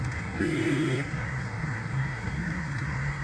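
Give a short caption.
Steady road and engine noise inside a moving car's cabin on a wet road.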